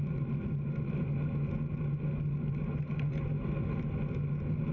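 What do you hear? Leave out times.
Steady low drone of a tipper truck's diesel engine running at constant speed just ahead, mixed with road and wind rumble, heard from a bicycle-mounted camera.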